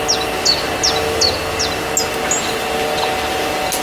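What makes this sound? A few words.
bird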